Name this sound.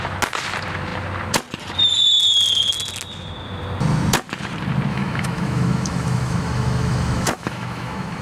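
Roman candle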